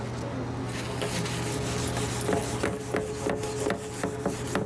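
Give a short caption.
Marker being wiped off a whiteboard.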